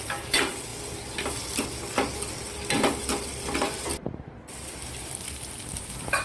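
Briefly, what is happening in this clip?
A steel spoon stirs and scrapes potatoes, tomatoes and spices around a stainless steel pan while they sauté with a light sizzle.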